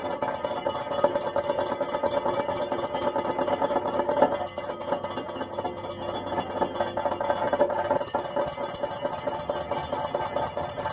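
Live Kathakali percussion accompaniment: dense, fast drum and metallic strikes over steady ringing tones, with one louder hit near the middle.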